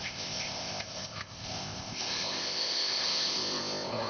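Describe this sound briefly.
Portable fire pump's engine running at low speed.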